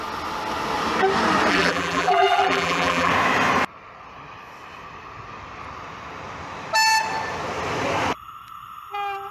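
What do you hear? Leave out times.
A series of short clips of railway locomotives sounding their horns as they approach and pass: several short horn blasts, one dropping in pitch as the train goes by, with the rising rush and rumble of a passing train between them. The sound jumps abruptly at each cut between clips.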